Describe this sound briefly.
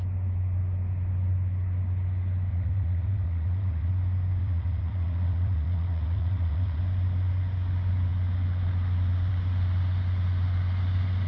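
A Steyr tractor, chipped to 180 hp, running under load as it drives a Vicon RV4216 round baler through its PTO shaft, with the baler's pickup and 14-knife cutting rotor feeding wheat straw. A steady low drone that grows louder as the rig draws near.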